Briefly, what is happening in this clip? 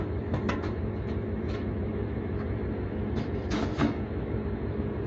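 Stainless steel pedal bins being handled, with their lids lifted off and set back. This gives a few sharp metal clicks and knocks.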